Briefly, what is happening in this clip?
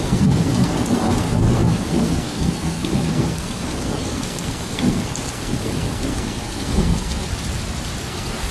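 Rain pouring steadily with thunder.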